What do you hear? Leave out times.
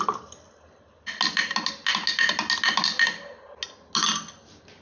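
Water poured from a metal pot into a glass mason jar, the pitch of the pour rising as the jar fills. A short pause follows.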